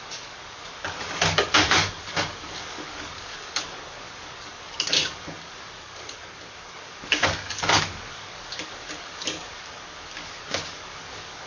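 Scattered metal clicks, clatters and scrapes from hand work inside a monitor's sheet-metal chassis, as pliers and gloved hands work at the wires and circuit boards. The loudest clusters come about one and a half, four and a half and seven and a half seconds in.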